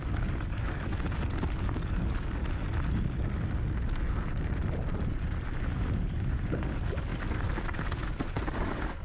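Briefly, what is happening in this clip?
Fast downhill mountain-bike run heard from a bike- or body-mounted action camera: wind buffeting the microphone with a heavy low rumble, and tyres and frame rattling over loose rock.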